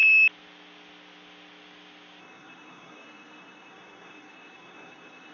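A single short, high radio beep on the space-to-ground voice link as the transmission ends. After it comes a steady, faint electrical hum with light hiss on the open audio channel.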